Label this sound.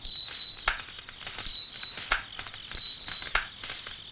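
campfire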